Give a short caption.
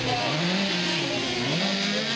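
Autocross race cars running hard on a dirt track, the engine note climbing and dropping over and over as they rev through gears and corners.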